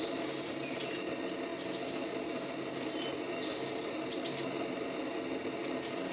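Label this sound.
insects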